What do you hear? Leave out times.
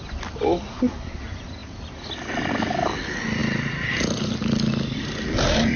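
Cat-like growling and purring from a cheetah.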